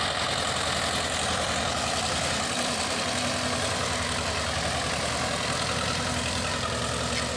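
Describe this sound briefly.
1991 Escort 335 tractor's diesel engine running steadily at a slow, even pace while pulling a disc harrow through the soil, growing a little fainter as the tractor moves away.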